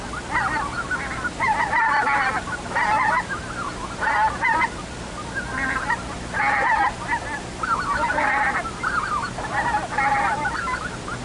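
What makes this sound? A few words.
goose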